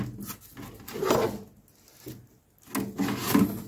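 Cardboard packing insert being worked loose inside a microwave oven's cavity, scraping and rubbing in irregular strokes, with a short lull about two seconds in.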